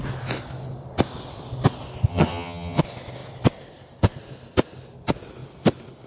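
A string of sharp, evenly spaced clicks, roughly two a second, over a faint hiss that fades away.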